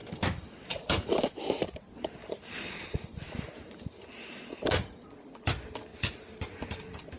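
A few sharp knocks and clicks at irregular intervals: a quick cluster about a second in, and a single louder knock about four and a half seconds in.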